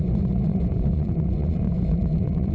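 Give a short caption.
Steady, loud rumble of wind buffeting the microphone of an action camera mounted low on a moving mountain bike, mixed with tyre noise on asphalt.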